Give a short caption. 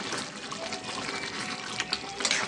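Watery chicken and drumstick curry bubbling in a pan as it is stirred with a metal slotted spatula, the liquid sloshing with an occasional light scrape.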